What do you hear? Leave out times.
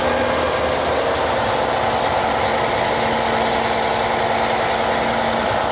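A Peterbilt 367 dump truck's diesel engine runs steadily.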